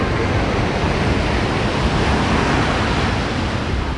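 Ocean surf washing onto the beach in a steady hiss, swelling a little about halfway through, with some wind rumbling on the microphone.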